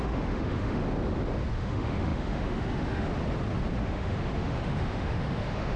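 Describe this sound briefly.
Sea surf washing onto a sandy beach, mixed with wind buffeting the microphone; a steady noise with no distinct events.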